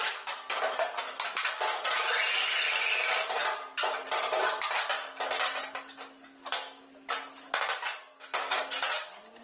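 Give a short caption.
Loose sheet steel being worked into a car's floor pan.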